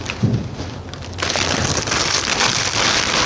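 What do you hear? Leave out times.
Thin plastic carrier bag crinkling and rustling as a hand rummages inside it to draw a raffle number.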